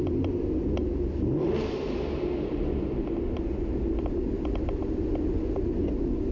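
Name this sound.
car exhaust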